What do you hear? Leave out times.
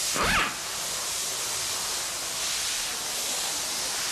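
Pneumatic impact wrench on a shop air hose running in long spells, a steady loud hiss of exhaust air.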